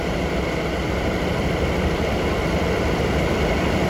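Steady low drone of a diesel railcar idling while it stands at the platform.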